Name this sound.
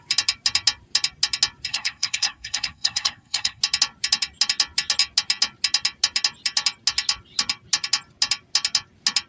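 toy mechanism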